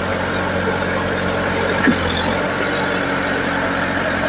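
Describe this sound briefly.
JCB 3CX backhoe loader's diesel engine running steadily, its note stepping up and down a few times as the hydraulics work the loader arm and four-in-one bucket. A single sharp knock late on.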